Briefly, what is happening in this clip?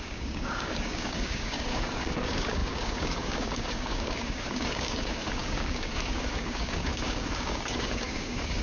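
Giant Trance full-suspension mountain bike riding fast down a dirt singletrack, with wind on the microphone and the rumble of the tyres on dirt. Frequent clicks and rattles come from the bike over roots and bumps.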